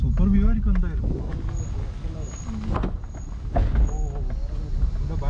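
Low, steady rumble of a Suzuki car's engine and tyres heard from inside the cabin as it crawls over a rough dirt track, with a man talking over it.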